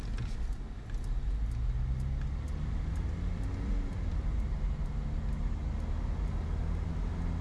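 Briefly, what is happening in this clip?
Car engine and road noise heard from inside the cabin while driving, a steady low rumble whose engine note slowly rises and falls several times as the car speeds up and eases off.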